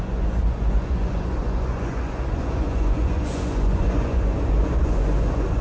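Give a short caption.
Diesel switcher locomotive and its train of flatcars passing slowly: a steady low engine drone and rumble of wheels on rail, growing louder as the locomotive comes past and easing as it draws away.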